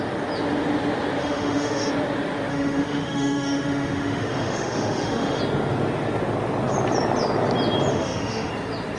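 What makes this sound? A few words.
diesel locomotive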